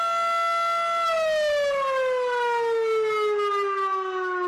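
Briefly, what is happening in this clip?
Federal Signal Model 5A fire siren sounding a wail.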